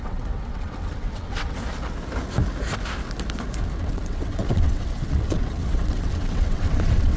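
Rain and road traffic on a waterlogged city street: a steady low rumble with scattered taps, a sharp knock about two and a half seconds in, and the sound growing louder toward the end.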